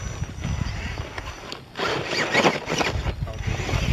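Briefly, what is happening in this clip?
Electric RC rock crawler creeping over granite, a faint high motor whine under the outdoor background.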